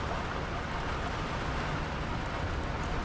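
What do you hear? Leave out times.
Inside a truck cab in heavy rain: a steady hiss of rain on the windshield and roof with the wipers running, over the low rumble of the truck's engine and tyres on a wet road.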